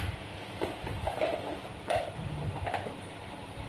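About half a dozen light, scattered clicks and knocks from a spoon and plastic flour container being handled at a stainless steel mixing bowl.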